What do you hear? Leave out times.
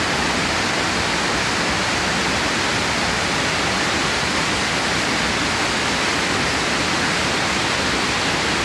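Rushing water of a rocky stream below a waterfall: a steady, even rush that does not change.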